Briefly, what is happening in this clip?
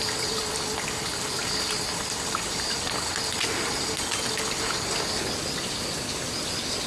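Steady high chirring of forest insects, with a lower continuous hum underneath.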